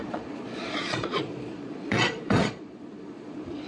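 A knife scraping and knocking against a ceramic plate as it cuts through a pile of cooked spaghetti, with two sharp knocks a little after halfway.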